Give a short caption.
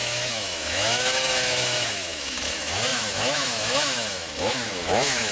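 Two-stroke chainsaw carving into a wooden log, revving up and down over and over.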